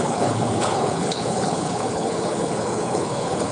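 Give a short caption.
Steady rumbling noise of a commercial kitchen with its gas wok burners lit, with a few faint clanks now and then.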